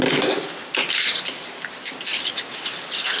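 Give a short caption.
Tissue-foil origami paper crinkling and rustling as it is folded and pressed into creases by hand, in irregular crackles.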